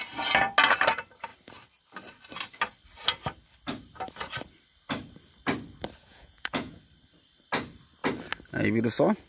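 Flat ceramic roof tiles being set down and shifted on wooden roof battens: a string of separate sharp clinks and knocks, with a denser, louder clatter about half a second in.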